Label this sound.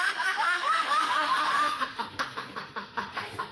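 laughter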